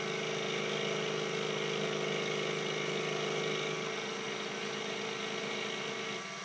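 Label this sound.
lathe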